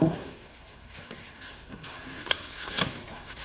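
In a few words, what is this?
power drill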